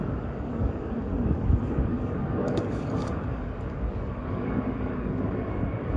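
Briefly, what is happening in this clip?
Steady low outdoor rumble of ambient background noise, with a few faint ticks.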